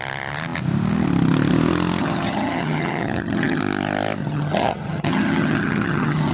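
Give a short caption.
Motocross dirt bike engines at racing speed, their pitch rising and falling over and over as the riders accelerate, shift and ease off.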